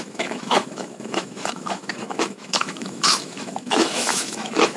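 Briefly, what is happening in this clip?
Close-miked chewing and crunching as a mouthful of rice and chicken is eaten by hand.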